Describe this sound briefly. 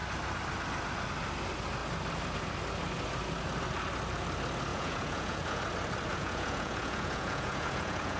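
Farm tractor engines running steadily as tractors drive slowly past one after another.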